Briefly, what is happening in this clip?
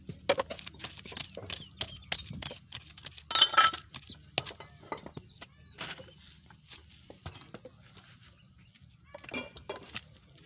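Hand-working of wet clay: scattered sharp clicks, knocks and slaps as lumps are pulled from the heap and pressed on the board, over a faint low steady hum.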